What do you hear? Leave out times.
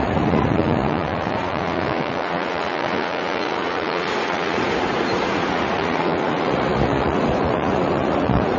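Steady roar of river water rushing over the rocks of the gorge below.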